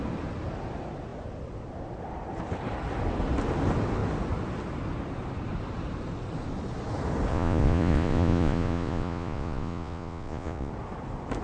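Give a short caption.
Sea surf breaking on a beach.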